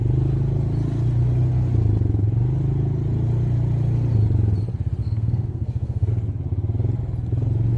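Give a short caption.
Four-wheeler (ATV) engine running as it rides a bumpy trail.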